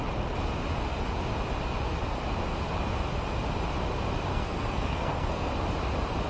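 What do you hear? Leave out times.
Microlight trike's engine and pusher propeller droning steadily in cruise flight, under heavy wind rush on the wing-mounted microphone, with a faint steady high whine throughout.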